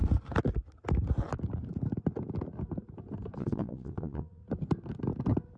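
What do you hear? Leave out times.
Hurricane wind gusts and rain buffeting the phone's microphone.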